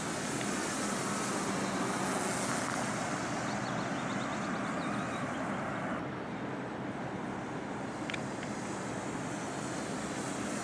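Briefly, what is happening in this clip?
Radio-controlled Yak aerobatic model plane in flight: the steady drone of its motor and propeller, swelling and fading as it passes back and forth overhead.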